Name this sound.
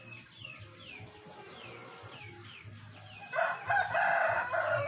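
rooster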